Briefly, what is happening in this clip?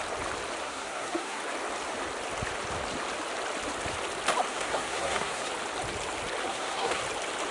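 Shallow river running fast over stones, a steady rushing of water.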